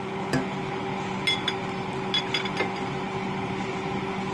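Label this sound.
spoon and pot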